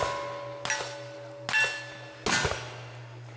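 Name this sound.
gunshot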